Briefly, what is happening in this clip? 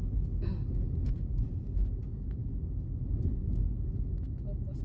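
Steady low rumble of a car's engine and tyres heard from inside the cabin while driving slowly on a paved town road, with a few sharp knocks and rattles from bumps.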